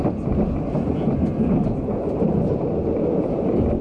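Alstom Citadis 302 tram running at speed, heard from inside the car: a steady rumble of wheels on rails, with small clicks here and there.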